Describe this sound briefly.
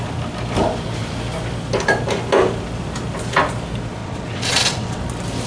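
Scattered small clicks and knocks of handling.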